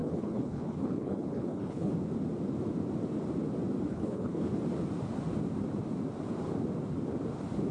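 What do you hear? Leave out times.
Steady rush of white water tumbling through shallow river rapids.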